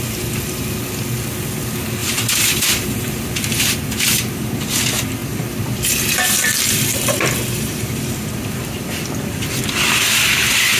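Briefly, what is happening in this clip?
Hot oil sizzling steadily in a frying pan, with a few sharp clinks and taps of utensils against the pans.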